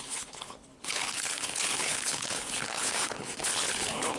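Paper sandwich wrapper crinkling as it is unfolded by hand, starting about a second in.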